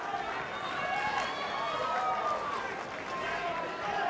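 Boxing-arena crowd shouting and cheering, many voices overlapping without clear words.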